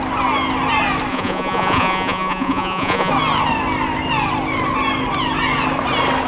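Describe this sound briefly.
A flock of birds calling continuously, many short calls overlapping, over a steady low hum.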